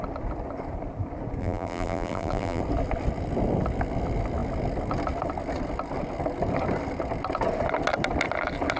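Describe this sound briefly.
Mountain bike riding fast down a dirt trail, heard from a handlebar-mounted camera: tyre rumble and wind on the microphone getting louder as it speeds up.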